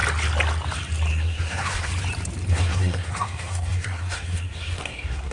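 Hands stirring and rinsing small dried fish in a stainless-steel basin of water: irregular sloshing and trickling, with many small splashes.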